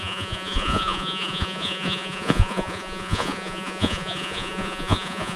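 Forest birds calling: a run of short, high chirps throughout and one clear arched whistle about half a second in. Scattered footsteps thud on the trail, louder than the birds.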